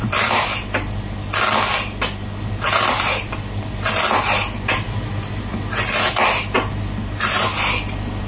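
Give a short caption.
Kitchen knife slicing shallots on a wooden cutting board.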